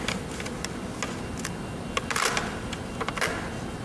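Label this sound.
paper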